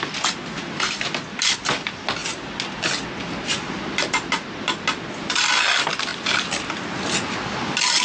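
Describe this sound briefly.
Steel bricklaying trowel clinking and tapping on bricks and scraping mortar as facing bricks are laid: many sharp taps throughout.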